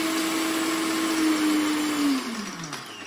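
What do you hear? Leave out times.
SilverCrest SSMKH 600 A1 jug blender running steadily at speed.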